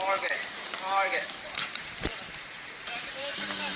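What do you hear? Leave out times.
Sounds of an outdoor football match.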